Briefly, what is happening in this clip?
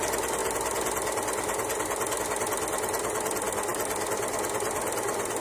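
Janome overlocker (serger) running steadily.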